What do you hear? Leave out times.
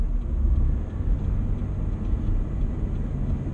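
Car engine and road noise heard from inside the cabin while driving: a steady low rumble.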